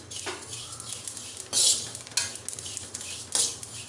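Metal spoon scraping and stirring fennel seeds as they dry-roast over a low flame in a kadhai, in repeated uneven strokes about one to two a second, the loudest stroke about halfway through.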